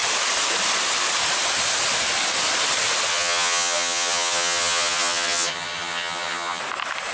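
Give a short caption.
Water pouring over a small concrete weir in a stream, a loud steady rush.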